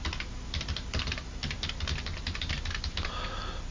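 Computer keyboard being typed on: a quiet, steady run of irregular keystrokes.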